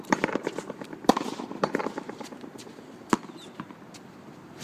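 Frontón rally played with tennis rackets: sharp cracks of the ball off the racket strings and the concrete front wall, the loudest about every two seconds, with lighter knocks between.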